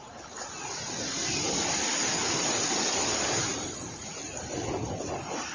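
Small sea waves breaking on a pebble beach: one wash swells up about a second in, peaks, and fades away after about four seconds, with a smaller wash following.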